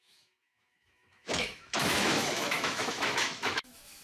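A sudden thump about one and a half seconds in, then nearly two seconds of loud, dense noise with no clear pitch that cuts off abruptly.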